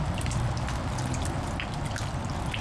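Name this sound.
moped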